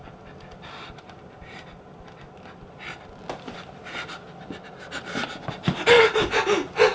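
A man breathing hard: faint, slow breaths at first, turning into louder, quicker panting from about four and a half seconds in, with voiced gasps near the end.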